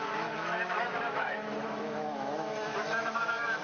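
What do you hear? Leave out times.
Several autocross cars' engines revving on a dirt track, their pitch rising and falling as they accelerate and lift off, with crowd voices mixed in.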